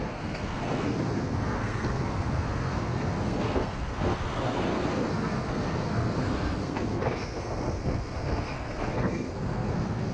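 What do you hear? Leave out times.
Wind rushing over the camera microphone while skiing fast, mixed with the scraping hiss of skis carving firm, packed snow, swelling with each turn.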